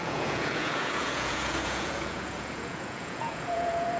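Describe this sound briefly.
A car passing by on the street.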